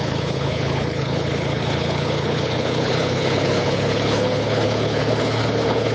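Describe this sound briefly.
Honda Crosstourer's V4 engine running while the motorcycle rides along at a fairly steady pace, its pitch drifting gently up and down with the throttle, heard from a handlebar-mounted camera.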